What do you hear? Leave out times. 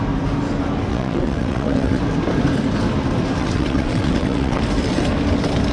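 Electric bike riding over stone paving: a steady rumble of tyres and wind, with a steady motor hum.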